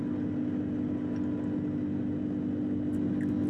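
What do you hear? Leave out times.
Aircraft engines heard inside the cabin during the climb just after takeoff: a steady hum with hiss.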